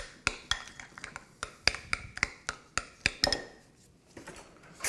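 Metal spoon clinking against a glass mixing bowl while stirring a thick deviled-egg filling: a quick, uneven run of sharp clinks that stops about three and a half seconds in.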